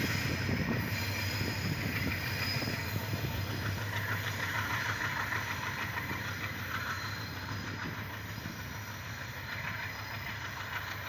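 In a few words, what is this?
freight train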